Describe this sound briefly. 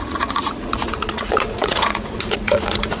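Ratchet and 10 mm socket clicking and clinking against metal in irregular bursts as the bracket bolt is backed out of the golf cart engine.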